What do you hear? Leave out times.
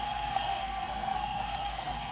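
Smithy 1220 LTD combo mill's spindle running with a steady whine while a 3/16-inch end mill cuts metal.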